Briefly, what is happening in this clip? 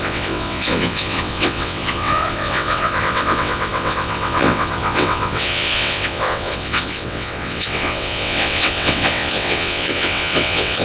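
Cooked mud crab shells cracking and snapping as they are broken apart by hand: a run of sharp, irregular cracks.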